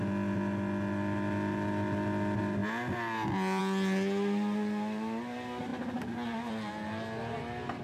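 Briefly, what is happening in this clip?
A small hatchback race car's engine. First it revs and comes off the throttle through a hairpin. After a sudden cut it idles loud and lumpy close up.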